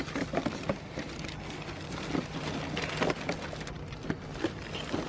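Plastic shopping bags crinkling and rustling as new sneakers and their shoe boxes are handled, a run of irregular crackles over a steady low hum.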